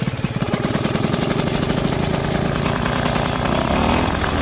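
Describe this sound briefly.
Paramotor engine idling steadily behind the pilot.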